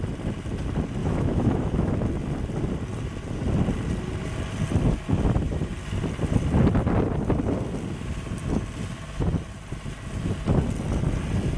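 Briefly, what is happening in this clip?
Deutz F3L1011 three-cylinder diesel engine of a LeeBoy 1000BH asphalt paver running steadily, with gusts of wind buffeting the microphone.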